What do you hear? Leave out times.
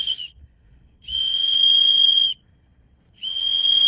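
A whistle blown in four long, steady, high-pitched blasts with pauses between, used to scare bears off the trail.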